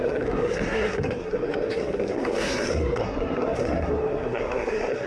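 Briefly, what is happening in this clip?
Ice hockey heard from inside the goal net: skate blades and goalie pads scraping the ice.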